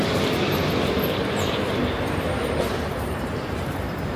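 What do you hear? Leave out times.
City street traffic.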